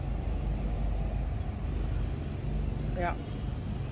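Toyota Vios's 1.5-litre four-cylinder engine idling steadily, a low even hum.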